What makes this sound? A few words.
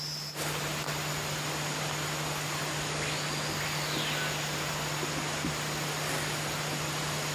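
aircraft and birds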